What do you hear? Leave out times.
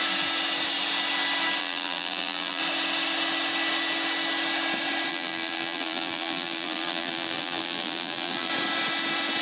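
Home-made CNC router spindle running steadily at speed while its 6 mm ball-nose end mill cuts into a wooden block, a constant motor whine with the cutter chattering through the wood.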